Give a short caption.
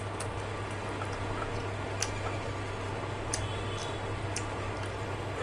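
Fingers mixing rice and dal on a plate, soft squishing with a handful of short, sharp clicks, over a steady low hum.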